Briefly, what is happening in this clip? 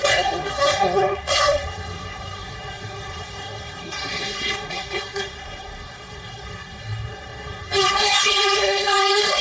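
Truck air horns sounding: one horn note held steady.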